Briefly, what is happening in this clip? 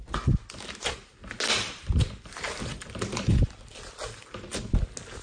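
Hands stretching, poking and squeezing glossy and fluffy slime with small beads mixed in: irregular wet crackles, pops and clicks.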